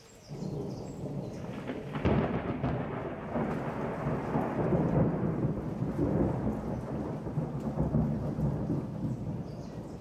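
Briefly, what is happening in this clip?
Thunder from a lightning strike over steady rain.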